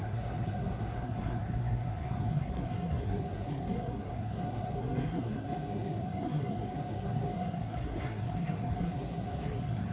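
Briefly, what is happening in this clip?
TTC Bombardier T1 subway train running through a tunnel.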